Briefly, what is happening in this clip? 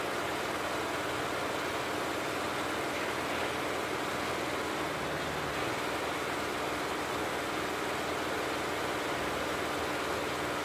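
Multi-head flat embroidery machine: a few separate clunks.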